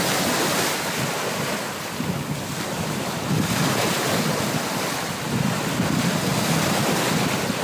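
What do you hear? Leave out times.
Small waves washing onto the shore, with wind gusting across the microphone.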